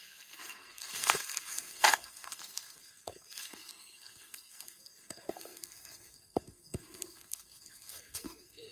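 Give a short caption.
Rustling of grass and dry leaves and footsteps while shea fruits are gathered off the ground, with scattered clinks and knocks of fruits dropped into a metal bowl.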